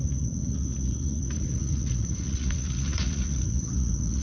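Insects trilling in one steady high-pitched tone, over a low rumble of wind on the microphone. A single sharp snap a little past three seconds in, as a goldenrod stem is broken off by hand.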